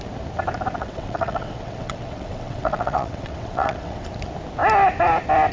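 Waterfowl calling in short, honking notes: a few scattered calls, then a quicker run of five or six near the end.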